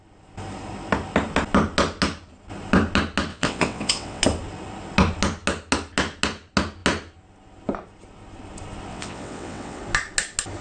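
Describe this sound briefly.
Hand woodworking tools on wood in turn.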